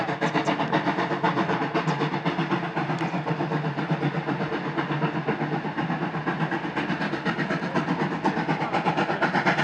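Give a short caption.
South African Railways class 19D steam locomotive working hard with a passenger train.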